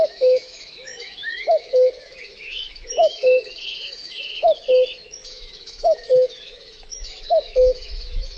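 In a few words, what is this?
cuckoo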